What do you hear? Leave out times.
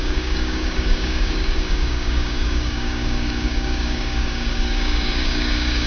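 Small outboard motor running under way, pushing the boat along with water rushing past the hull.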